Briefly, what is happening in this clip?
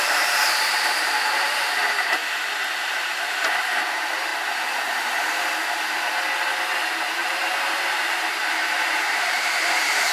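Steady road and tyre noise from a car driving through a highway tunnel, heard from inside the car.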